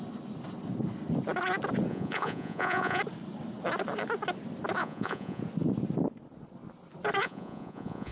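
Dog whining: a series of high-pitched whining cries, some drawn out, in two clusters and then once more briefly near the end.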